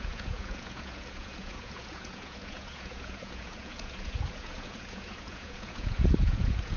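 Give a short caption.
Small garden-pond waterfall splashing steadily over rocks into the pond.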